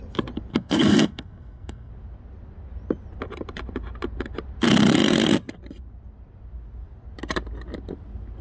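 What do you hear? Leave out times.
Aerosol spray can hissing in repeated bursts.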